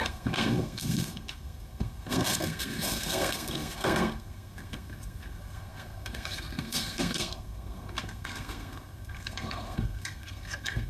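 Scattered small plastic clicks, taps and rustling from handling a toy RC helicopter's parts and plastic packaging. A busier run of rustling about a third of the way in ends in a sharp click.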